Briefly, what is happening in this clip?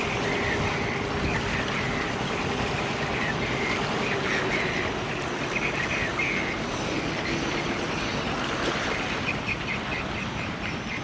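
Steady outdoor noise of boat engines and moving water.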